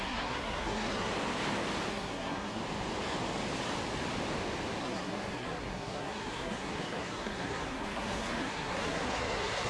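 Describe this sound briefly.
Ocean surf washing up and back over a sandy beach in a steady wash, with wind rumbling on the microphone.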